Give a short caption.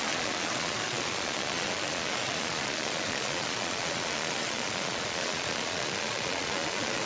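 Waterfall and the rocky stream below it rushing over rocks: a steady, even rush of falling and tumbling water.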